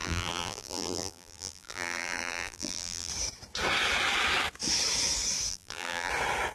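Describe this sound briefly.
A person breathing heavily and close to the microphone, in and out with a rhythmic hiss.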